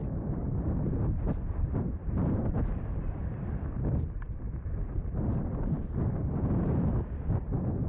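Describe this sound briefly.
Mountain bike riding over a rocky dirt trail: loud wind buffeting on the camera microphone, with the tyres crunching over gravel and frequent sharp clicks and rattles from the bike over rough ground.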